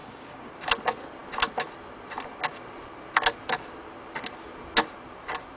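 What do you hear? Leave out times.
A wooden sewing-cabinet drawer and a small metal piece on a string being handled: irregular clicks, knocks and rattles.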